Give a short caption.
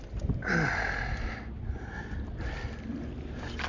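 Water splashing and sloshing against the side of a small fishing boat.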